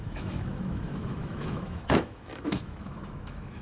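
Inline skate wheels rolling with a steady low rumble over rough asphalt. Two sharp knocks come about two seconds in and half a second later, the first the louder.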